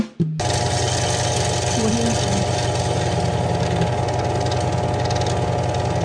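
A brief snicker, then a loud, steady machine-like drone with a fast rattle and hiss that starts suddenly under half a second in and runs on unbroken.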